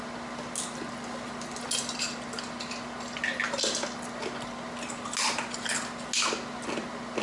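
Eating sounds: lobster and crab shells being picked apart by hand, with small cracks and clicks and some chewing, two sharper clicks standing out in the second half. A steady low hum runs underneath.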